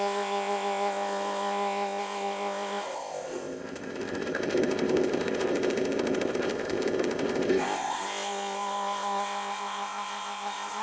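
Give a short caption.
Small two-stroke gasoline chainsaw engine idling.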